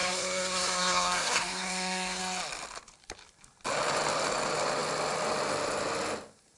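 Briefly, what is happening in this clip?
Arçelik HBS 9285 CI stick blender blending beetroot, fruit and ice into a smoothie.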